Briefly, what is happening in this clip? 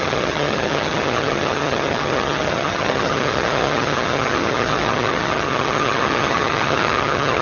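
Kawasaki R211T subway car running between stations, heard from inside the car: a steady rumble of wheels on rail with running noise from the propulsion.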